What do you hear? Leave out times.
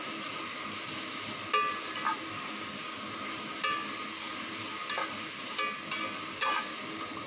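Sliced cabbage, capsicum and carrot sizzling as they are stir-fried without oil in a metal pot.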